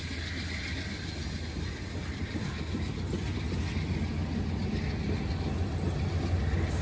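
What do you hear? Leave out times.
A passenger train passing close at speed.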